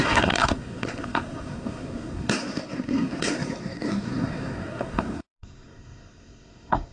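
Two sharp shotgun shots about a second apart, the loudest sounds here, after a second of scraping and knocking from fingers handling the camera. After a sudden cut, one more sharp shot comes near the end, with a short ring.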